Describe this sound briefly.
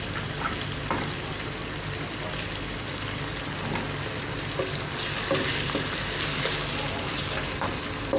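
Chicken, tomato and onion masala sizzling in a wok while a wooden spatula stirs it, with a few short knocks of the spatula against the pan.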